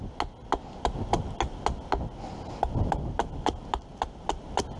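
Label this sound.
axe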